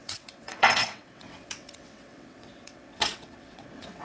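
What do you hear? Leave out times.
A metal key and padlock handled by hand.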